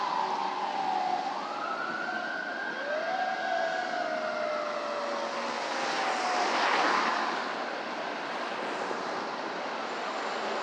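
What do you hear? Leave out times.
Los Angeles Fire Department fire engine siren in a slow wail.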